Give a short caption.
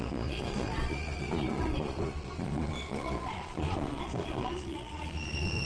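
Shizuoka Railway A3000-series electric train running, heard from inside the passenger car: a steady low rumble of wheels on rail with irregular sharp clacks over rail joints, and a faint whine from the traction motors.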